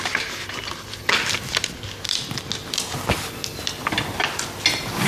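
Irregular rustling and crinkling with scattered small clicks, the sound of things being handled and moved about at close range.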